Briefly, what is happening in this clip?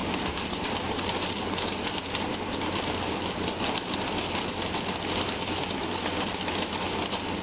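Dense, continuous splashing and churning of water from a net full of thrashing fish, over the steady hum of a boat engine running.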